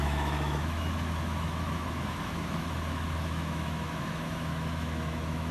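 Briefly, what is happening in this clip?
Kubota DC-70 rice combine harvester running under load, its diesel engine and threshing machinery giving a loud, steady drone.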